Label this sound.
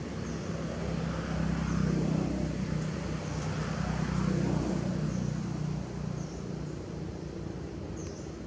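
vehicle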